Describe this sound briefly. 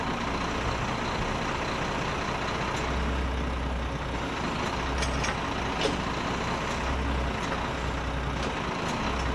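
Diesel engine of a Renault Kerax 380 DXI truck running steadily, driving the hydraulics of its Palfinger PK16001-K knuckle-boom crane as the boom is folded.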